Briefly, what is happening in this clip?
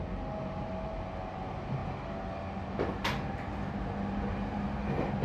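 Running sound inside a refurbished Tokyo Waterfront Area Rapid Transit 70-000 series electric train: steady wheel-and-rail rumble.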